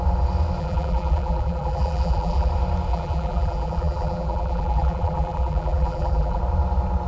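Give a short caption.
Catamaran cruiser's engines running steadily under way, a constant low drone with an even hum that does not change.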